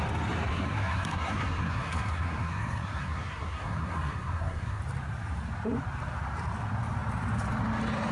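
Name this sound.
engine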